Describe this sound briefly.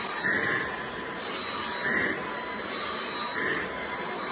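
Cordless stick vacuum cleaner running steadily with a motor whine as its floor head is pushed over a lying cat's fur.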